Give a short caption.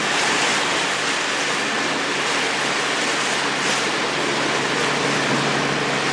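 Steady rush of water and wind on the microphone from a boat under way, with a low steady hum underneath.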